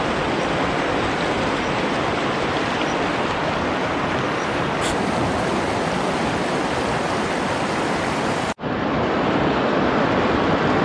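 Steady rushing of river water, an even noise without any pitch. It cuts out for an instant about eight and a half seconds in, then resumes.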